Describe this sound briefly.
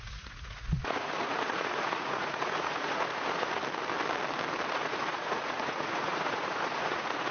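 Heavy rain from a thunderstorm falling steadily, an even hiss.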